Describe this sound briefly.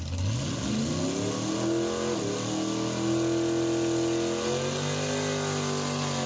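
Drag race car engines.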